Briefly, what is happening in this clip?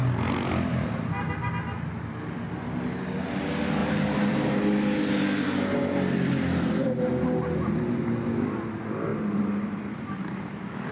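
Motorcycles and cars passing close by one after another, their engines rising and falling in pitch as each goes past.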